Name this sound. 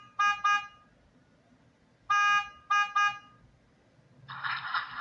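horn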